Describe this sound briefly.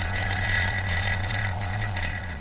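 Small electric vacuum pump running steadily with a hum, holding vacuum for a workbench vacuum clamp.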